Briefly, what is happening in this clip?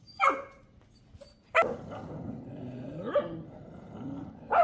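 Street dogs barking in single sharp barks.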